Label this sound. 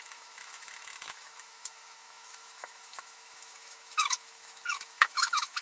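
dog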